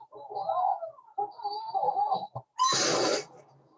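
Dashcam audio of a car crash: a faint wavering pitched sound, then a loud, sudden impact crash about three seconds in that dies away within half a second.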